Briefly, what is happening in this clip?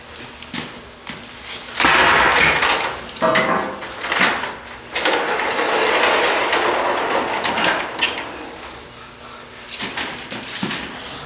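Old elevator's wooden door and slatted gate being worked by hand.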